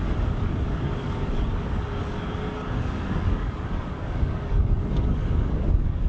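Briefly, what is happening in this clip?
Big Case IH tractor's diesel engine running hard as it tries to drag a loaded silage trailer out of deep mud.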